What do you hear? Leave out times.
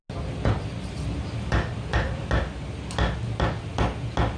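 A steady low rumble from the street grill stall, with a few light clicks of metal tongs against the grill grate.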